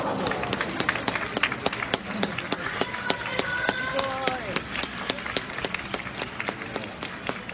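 Audience clapping with sharp, close claps several times a second, over the chatter of a crowd.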